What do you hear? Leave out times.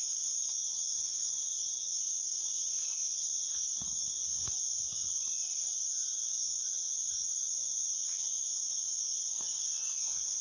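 Steady, high-pitched drone of a jungle insect chorus, with faint scattered ticks and short chirps beneath it.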